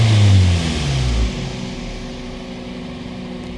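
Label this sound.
car engine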